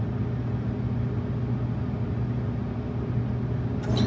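John Deere 70 Series combine's engine running at low idle, a steady even hum heard inside the closed cab.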